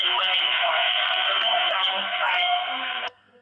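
A person's voice, thin and narrow like speech heard over a radio or telephone, that cuts off suddenly about three seconds in.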